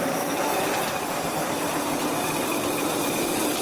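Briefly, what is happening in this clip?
Miniature 5-inch-gauge locomotive running with a driver aboard: a steady mechanical whine that wavers gently in pitch, over the rattle of small wheels on the rails.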